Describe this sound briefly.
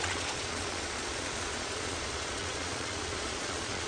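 Seawater sloshing and splashing as fish in a plastic bag are rinsed in the shallows, coming in several louder surges over a steady wash of water noise.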